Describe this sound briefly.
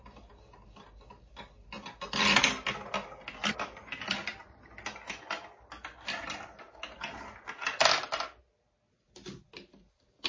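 A marble rolling and rattling through a plastic block marble run's tracks and spiral bowls.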